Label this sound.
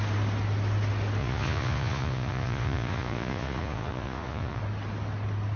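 ocean waves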